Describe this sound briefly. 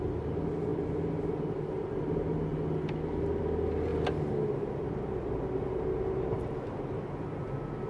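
Car driving along a road, heard from inside the cabin: steady engine and tyre noise, with the engine note rising and easing off several times.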